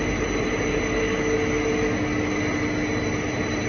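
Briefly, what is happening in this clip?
TPE glove-film extrusion line running: a loud, steady industrial hum and hiss with several steady whining tones.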